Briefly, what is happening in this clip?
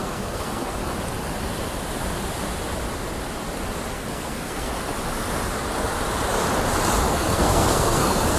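Ocean surf surging and breaking against rocks.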